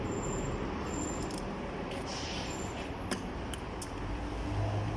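Steady background noise of a large open vehicle workshop. A vehicle engine's low hum comes in about four and a half seconds in and grows louder, with a single click near the middle.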